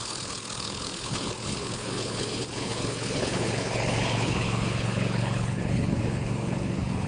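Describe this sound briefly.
Engine of a Grillo Climber 9.22 hydrostatic bladed brush mower running steadily while it mows through tall dry weeds, swelling louder a couple of times.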